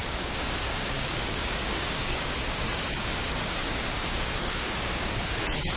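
Steady loud static hiss covering the whole range, with a low rumble underneath. It is typical of a faulty or noise-swamped audio feed, and no speech can be made out through it.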